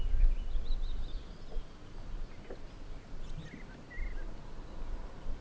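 Songbirds chirping on and off in short high phrases, over a low steady rumble.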